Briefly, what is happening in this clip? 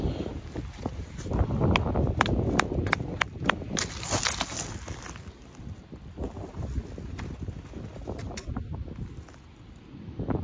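Wind rumbling on the microphone over pebbles clicking and clattering on a shingle beach.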